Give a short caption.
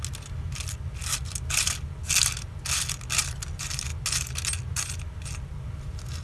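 Small craft supplies being handled and rummaged through on a tabletop: an irregular run of light clicks, taps and crinkly rustles in clusters, over a steady low hum.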